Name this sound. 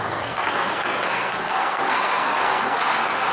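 table tennis ball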